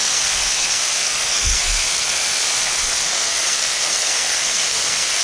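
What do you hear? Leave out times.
Waterfall about 15 to 20 metres high pouring over limestone rock into a plunge pool: a steady, even rush of falling water.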